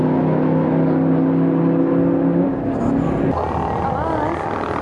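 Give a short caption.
Car engines revving at a drag strip start line.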